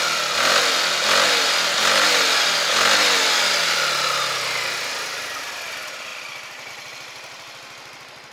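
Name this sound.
scooter engine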